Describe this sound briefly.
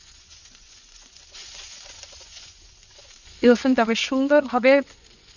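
Food frying in hot mustard oil in a pan, a steady sizzling hiss, with stirring. A voice comes in over it in several short stretches.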